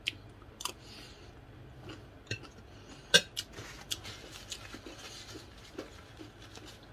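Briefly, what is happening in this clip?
Close-up chewing and mouth sounds of someone eating rice, chicken and salad, with scattered clicks and clinks of a metal spoon and fork against a plate.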